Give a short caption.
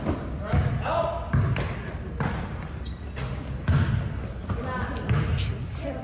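Basketball game sounds in a gym: the ball bouncing on the court in irregular thuds, sneakers squeaking briefly on the floor, and players and spectators calling out, all echoing in the hall.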